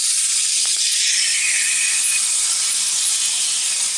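Seasoned steak searing in a very hot, lightly oiled cast-iron skillet: a steady sizzling hiss with a few faint spatters.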